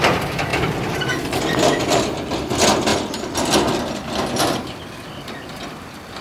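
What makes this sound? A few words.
footsteps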